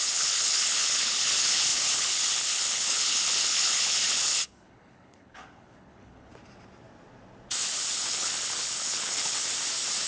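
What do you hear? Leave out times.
A 0.2 mm dual-action, gravity-fed airbrush spraying paint.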